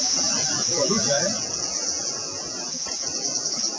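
Insects chirring in a steady, high-pitched chorus, with a brief voice in the background about a second in.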